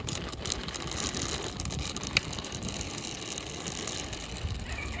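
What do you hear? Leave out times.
Plastic toy CNG autorickshaw pushed by hand along a rough concrete ledge.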